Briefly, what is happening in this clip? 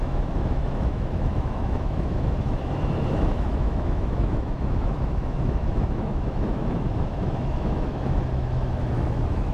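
Honda CBR650R's inline-four engine running steadily at road speed, under heavy wind rush on the microphone.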